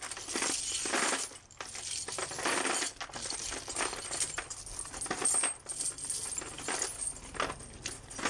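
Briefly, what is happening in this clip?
Steel truck tire chains clinking and rattling as they are lowered, link by link, into a plastic bucket, with many irregular clanks of chain against chain and bucket.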